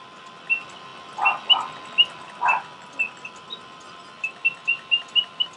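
A mechanical singing bird in a cage automaton giving a string of short, high chirps, a dozen or so, quickening into an even run of about four a second near the end, with three duller soft sounds around the middle. The chirps are tiny, which the owner puts down to only the lower of its two bellows working.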